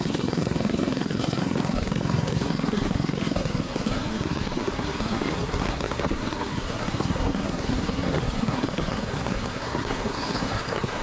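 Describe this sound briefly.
Heavy rain falling steadily, a dense patter of raindrops on surfaces.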